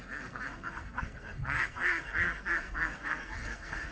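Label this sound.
duck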